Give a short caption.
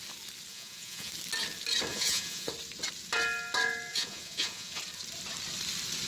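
Garlic and dried bird's eye chillies sizzling in hot oil in a metal wok, stirred with a metal spatula. The spatula scrapes and clanks against the wok several times, a few of the clanks ringing briefly.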